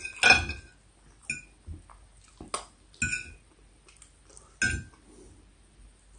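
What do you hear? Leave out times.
Metal fork clinking and scraping against a glazed ceramic plate as food is scooped from it.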